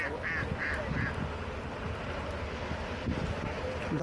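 A duck quacking about five times in quick succession in the first second and a half, followed by quiet background and a dull thump near the end.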